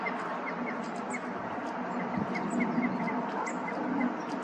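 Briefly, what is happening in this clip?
Small songbirds calling.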